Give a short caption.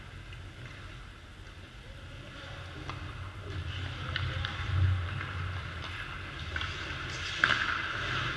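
Ice hockey practice: skate blades scraping and carving on the ice in swelling stretches, with several sharp knocks of sticks and pucks scattered through.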